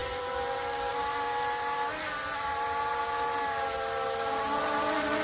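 Quadcopter drone flying, its propellers giving a steady buzzing whine. The pitch dips slightly about one and a half seconds in and rises again near the end.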